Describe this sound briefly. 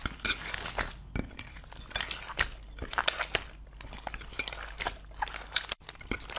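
Slime mixed with purple foam beads being squeezed and kneaded by hand, crunching and crackling with each press.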